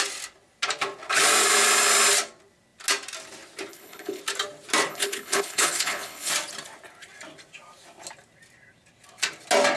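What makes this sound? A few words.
drill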